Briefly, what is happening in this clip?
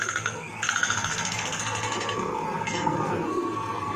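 Diesel engine of a mini JCB backhoe running steadily, with street noise around it.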